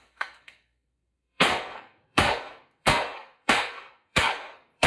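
Six pistol shots from a Glock 43X 9mm, fired as a Bill drill from the holster at a deliberate pace, roughly 0.7 s apart. The first comes about one and a half seconds in, and each is sharp with a short ringing tail.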